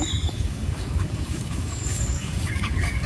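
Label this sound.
kitten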